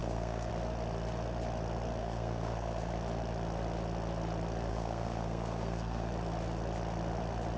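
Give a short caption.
A John Deere tractor's diesel engine running steadily as the tractor drives across a field.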